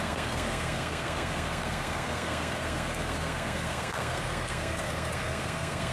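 Class 143 Pacer diesel multiple unit idling steadily at a station platform, its underfloor diesel engine running with a low steady hum. A faint click about three and a half seconds in and a short loud hiss right at the end.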